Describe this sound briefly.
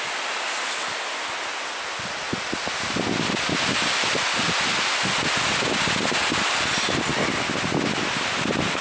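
Gusty wind blowing through bush.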